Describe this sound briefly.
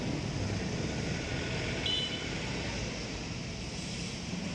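A motorcycle engine running steadily as it passes by.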